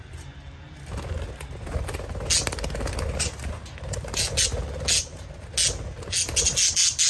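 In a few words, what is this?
budgie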